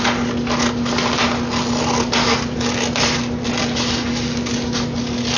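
Scissors cutting through a sheet of paper in a run of repeated short, crisp snips.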